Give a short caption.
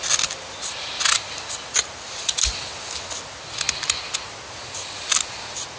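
Condor Bushlore fixed-blade knife with a carbon-steel blade shaving curls down a branch to make a feather stick: about twenty short, crisp slicing strokes at irregular intervals.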